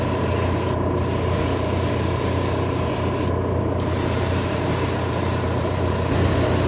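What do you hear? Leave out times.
Airbrush spraying paint in a steady hiss, the air cutting off briefly several times as the trigger is let off.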